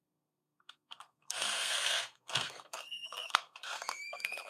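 Small electric screwdriver driving screws through a fan cover into a 3D-printed plastic case. There is a harsh grinding burst about one and a half seconds in, then the motor whines in two short runs as the screws go in.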